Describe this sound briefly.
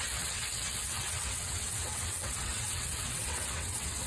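Shrimp frying in sauce in a hot pan while being stirred with a wooden spatula: a steady sizzle with a few faint scrapes and clatters of the spatula.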